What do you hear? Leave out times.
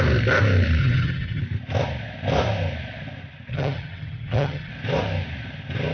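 Yamaha MT-07's 689 cc parallel-twin revved repeatedly while standing, through an Arrow Works exhaust on racing headers without catalysts, dB killer fitted, engine fully warm.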